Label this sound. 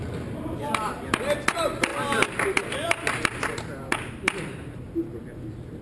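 squash ball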